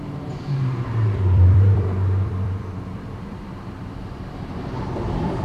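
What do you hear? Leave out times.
A motor vehicle engine running.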